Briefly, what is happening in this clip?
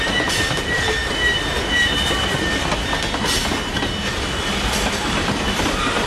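Freight cars of a passing train (covered hoppers, tank cars, boxcars) rolling by with a steady rumble.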